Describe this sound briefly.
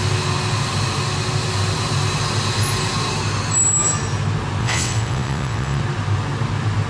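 Steady low rumble of a commercial kitchen's extraction hood fan, with a few light knocks and clatters of sandwich preparation over it.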